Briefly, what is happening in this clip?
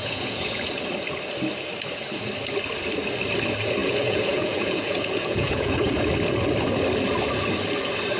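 Scuba breathing heard underwater.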